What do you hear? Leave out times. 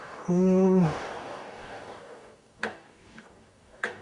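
Water running from a tap into a sink, with a few sharp knocks.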